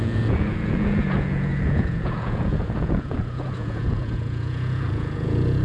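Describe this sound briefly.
Motorcycle engine running while being ridden.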